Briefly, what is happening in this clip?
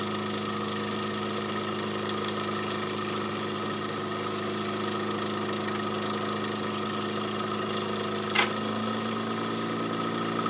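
Small electric motor driving a Marinov motor-generator rotor, running with a steady hum.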